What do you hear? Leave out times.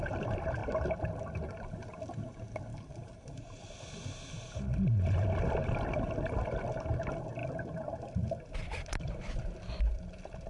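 A scuba diver breathing through a regulator underwater. Each breath is a short hiss on the inhale.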